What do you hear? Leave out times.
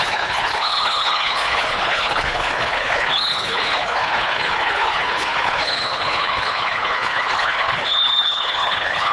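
Volleyball rallies in a large indoor hall: repeated short, high sneaker squeaks on the court and the ball being struck, over a steady din of spectators' and players' voices.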